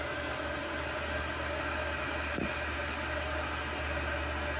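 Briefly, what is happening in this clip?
Weil-McLain Ultra 3 gas condensing boiler firing steadily, its combustion blower and burner making a constant hum and rush.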